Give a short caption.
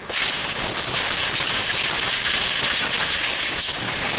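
Bottling line machinery running: a steady hiss with light clatter from the conveyors and feed screws.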